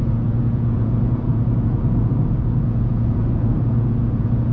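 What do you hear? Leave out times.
Fiat Strada's 1.4-litre four-cylinder engine running steadily at highway cruise, heard from inside the cabin as a constant low drone mixed with tyre and road noise.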